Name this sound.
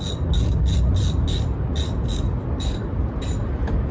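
hand tool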